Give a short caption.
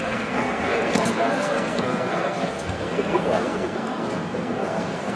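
Spectators' voices: a steady din of overlapping talking and shouting from a crowd watching a grappling match.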